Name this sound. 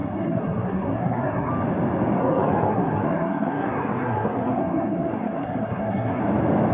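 jet airliner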